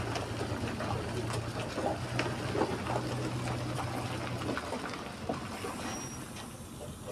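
Heavy truck hauling a precast concrete bridge girder on a multi-axle trailer, its engine running with a steady low hum while the trailer rolls past with scattered clicks and knocks. The engine hum drops away about four and a half seconds in.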